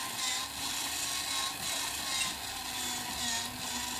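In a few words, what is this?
toy motor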